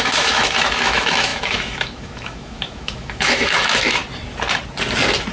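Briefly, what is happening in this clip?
A bag of Fritos corn chips crinkling and crackling as a hand digs into it, with chips crunching.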